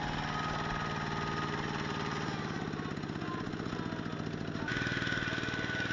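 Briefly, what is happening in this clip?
Single-cylinder diesel engines of two-wheel walking tractors running steadily under load while hauling trailers of rice sacks through mud.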